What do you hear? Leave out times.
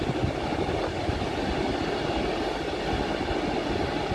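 Siemens Vectron electric locomotive creeping up to its coaches for coupling while shunting: a steady hum and rumble of the locomotive and its wheels on the rails.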